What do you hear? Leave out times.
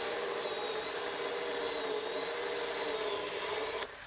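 Stihl GTA 26 12-volt battery pruning saw cutting through a timber board, its motor whine dipping in pitch and recovering again and again as the chain bites into the wood.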